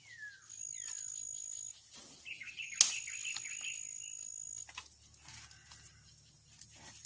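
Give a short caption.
Sharp snaps and clicks of dry twigs being handled and broken for a wood fire, the loudest two about a third and half way through. Behind them, birds chirp in short falling calls and a high, thin buzz keeps starting and stopping.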